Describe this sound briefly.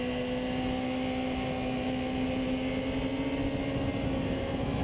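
Sport motorcycle engine running hard at high revs on a racetrack, heard with heavy wind and road noise from a camera on the fairing by the front wheel.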